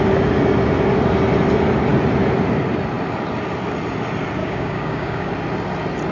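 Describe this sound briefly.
Steady drone of a fishing trawler's engine idling in the lock.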